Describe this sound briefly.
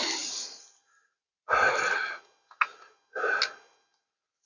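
A man's heavy breathing close to the microphone.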